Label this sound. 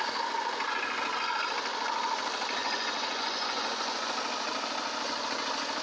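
power tiller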